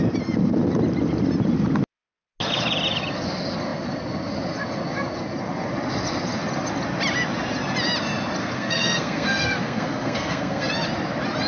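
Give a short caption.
Wind on the microphone over outdoor ambience.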